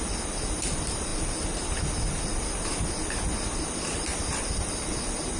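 Crickets chirring steadily in a high-pitched drone, with a few faint clicks.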